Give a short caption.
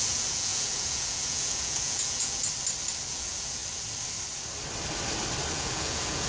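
Rice frying and sizzling in oil in a saucepan as it is stirred with a spoon, a steady hiss.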